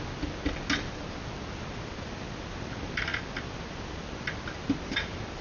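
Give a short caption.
Scattered light clicks and taps of metal parts being handled as a piston and connecting rod are worked out of a cylinder bore in a 1963 GMC 305 V6 engine block.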